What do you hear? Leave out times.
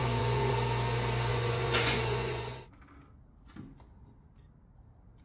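A power tool's motor running loudly and steadily.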